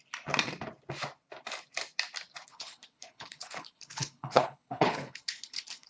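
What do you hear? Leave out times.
A sports-card box being opened by hand.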